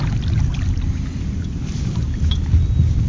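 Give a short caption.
Kayak paddle strokes: the blades dipping and pulling through the water with small splashes and drips.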